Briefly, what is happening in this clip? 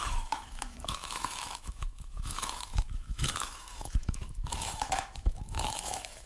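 Close-miked ASMR eating: bites into and chewing of a cake shaped like a hairbrush, a run of irregular crunches and crackles mixed with wet, sticky mouth sounds from its cream filling.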